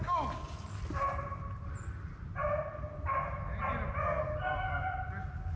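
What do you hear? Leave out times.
A pack of rabbit hounds baying while running a rabbit.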